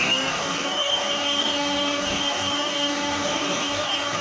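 Preethi Zodiac Cosmo mixer grinder running at full speed, crushing beef pieces in its jar. The motor whine climbs to speed in the first moment, then holds steady.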